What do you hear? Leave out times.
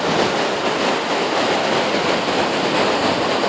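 Fast, shallow mountain river rushing over rocks and through rapids: a steady, unbroken rush of water.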